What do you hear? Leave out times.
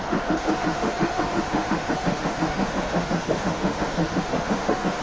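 Steam tank locomotive working hard.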